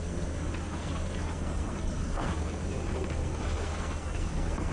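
Wind and water going past a small sailing boat, a steady rush with a low rumble, and scattered short bird calls.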